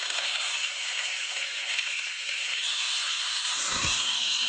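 Hand blender's chopper attachment running, its blade churning an oily egg-and-parmesan sauce into an emulsion, a steady whirring hiss. A brief low thump comes about four seconds in.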